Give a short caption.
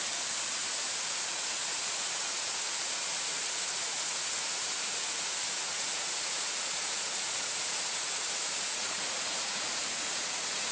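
Waterfall on a mountain stream.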